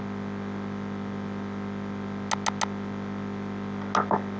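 Computer mouse clicking: three quick clicks about two and a half seconds in, then two more near the end, over a faint steady hum.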